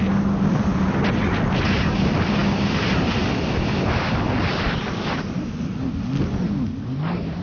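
Sea-Doo GTX 300 Limited's supercharged three-cylinder engine running hard at speed, a steady drone under wind rushing over the microphone and the spatter and slap of spray and chop on the hull. The engine note wavers and eases off slightly near the end.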